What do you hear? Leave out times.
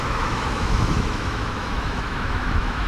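Wind buffeting the microphone over a steady hum of road traffic.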